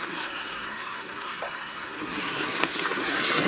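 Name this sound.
river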